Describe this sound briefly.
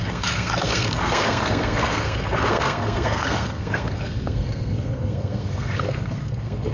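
Sea-Doo jet ski engine idling as a steady low hum, with water splashing against the hull and wind on the microphone.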